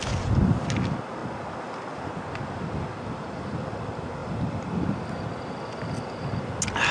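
Outdoor background ambience: a steady hiss with wind buffeting the microphone and a low rumble underneath. A short sharp noise comes near the end.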